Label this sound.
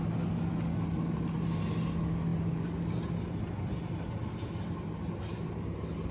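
garbage truck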